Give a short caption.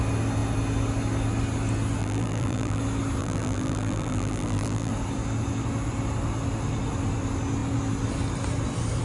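Carrier heat pump outdoor unit running in cooling mode: the condenser fan blows steadily over a constant compressor hum and a steady higher tone.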